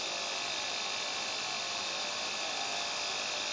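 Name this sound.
belt grinder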